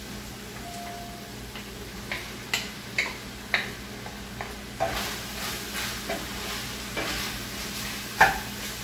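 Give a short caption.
Ground meat sizzling in a stainless steel skillet while a wooden spoon stirs it and taps against the pan; diced onions and red peppers are stirred in with the meat.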